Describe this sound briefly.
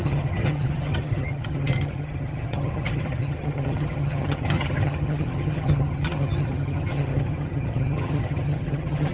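Cabin noise of a Mercedes Sprinter 4x4 van driving slowly over a rough dirt road: a steady low rumble of engine and tyres, broken by frequent knocks and creaks as the van jolts over bumps.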